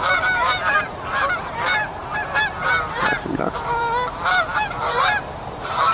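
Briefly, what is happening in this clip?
A flock of geese honking.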